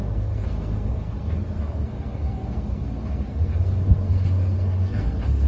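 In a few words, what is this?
pickup truck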